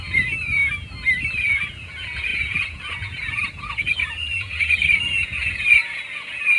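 A chorus of birds calling, a dense, continuous run of short, high chirping calls. About six and a half seconds in, a louder low rushing noise sets in beneath them.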